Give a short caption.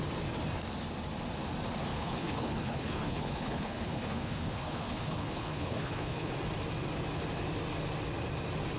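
Inside the cab of a 1979 Dodge D300 pickup driving at a steady road speed: its 360 V8 with a four-barrel carburettor runs steadily under the road and wind noise.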